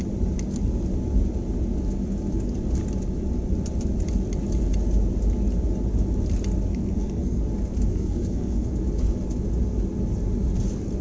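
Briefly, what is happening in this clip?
Airliner engines at takeoff power heard from inside the cabin during the takeoff run.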